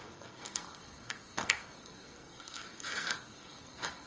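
Kitchen knife cutting into a whole breadfruit on a plastic cutting board: scattered light clicks and a few short scraping strokes, the longest about three seconds in.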